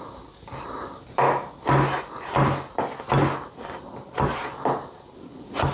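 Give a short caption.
Kitchen knife chopping fresh cilantro on a cutting board: about a dozen uneven strikes, each a sharp knock of the blade against the board.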